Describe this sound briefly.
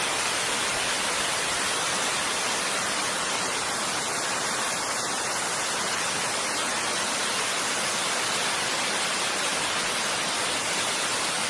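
Small rocky stream cascading over boulders and little falls, a loud, steady rush of white water.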